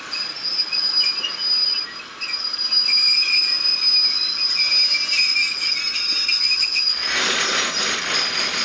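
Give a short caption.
Passenger coaches rolling slowly past on the rails, their wheels squealing in a steady high tone.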